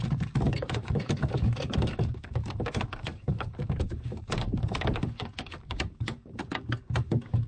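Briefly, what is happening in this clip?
Quick, irregular knocks and clatter of gear being handled against a plastic kayak hull, over a low rumble.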